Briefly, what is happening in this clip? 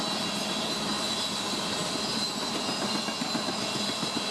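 A freight train of tank cars rolling past, with the steady clatter of steel wheels on the rails. A steady low hum runs under it.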